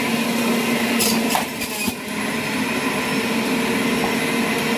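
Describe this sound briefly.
Centrifugal juicer's electric motor running steadily with a constant hum as carrots are pushed down the feed chute and shredded.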